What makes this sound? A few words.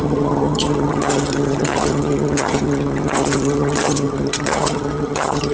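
footsteps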